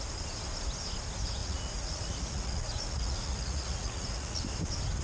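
Outdoor ambience: an uneven low rumble of wind on the microphone, with faint high insect chirring in the background.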